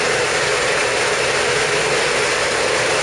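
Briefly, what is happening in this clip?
Steady rush of blowing air with a faint low hum underneath, from the running air flow of a semiconductor wet-bench cleaning station.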